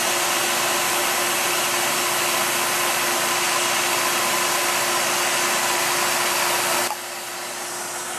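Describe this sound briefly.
Milling machine with an end mill cutting a slot into a thin aluminium plate: steady cutting noise over the spindle's constant hum.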